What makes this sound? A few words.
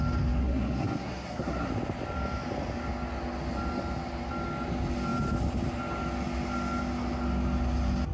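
reversing alarm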